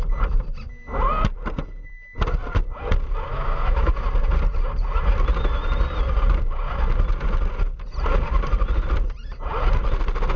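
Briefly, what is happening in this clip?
Onboard sound of an Axial SCX10 II RC crawler driving: its electric motor and drivetrain whining, rising and falling in pitch with the throttle, over a heavy rumble of the chassis shaking and scrabbling over grass and rocks. The sound cuts out briefly several times.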